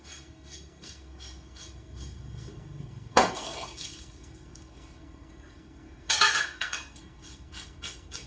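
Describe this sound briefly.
Kitchen clatter of metal utensils knocking against a stainless steel basin.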